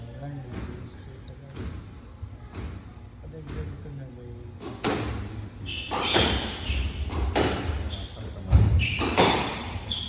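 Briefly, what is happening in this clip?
A squash rally on a glass court: the ball struck by rackets and hitting the walls in a string of irregular sharp knocks, with the room's echo after each.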